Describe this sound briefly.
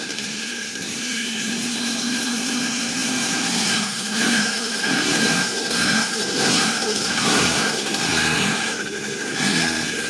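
Small mini dirt bike engine running while being ridden, its pitch rising and falling again and again as the throttle is opened and eased off.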